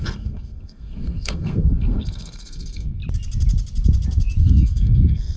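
A songbird trilling: rapid, evenly repeated high notes in three bouts, the longest about two seconds, over an uneven low rumble.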